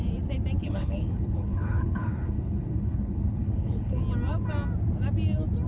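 Steady road and engine rumble inside a moving car's cabin, with short bursts of a young child's high voice about one and a half seconds in and again around three and a half to four and a half seconds in.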